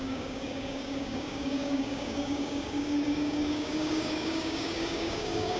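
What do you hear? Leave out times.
JR West 201 series chopper-controlled electric train pulling away.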